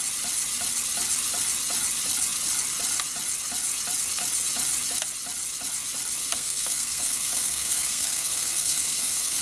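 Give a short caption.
Brass Hero steam engine (aeolipile) running: steam hissing steadily from the jets of its spinning ball, with scattered small crackles and a few slight dips in the hiss.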